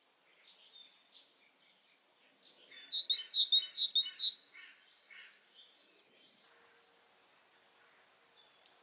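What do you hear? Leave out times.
A tit singing.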